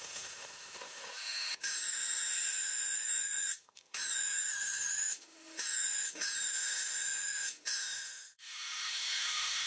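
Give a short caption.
AC TIG welding arc buzzing on cast aluminum in several short bursts, each starting and stopping abruptly, some opening with a falling whine.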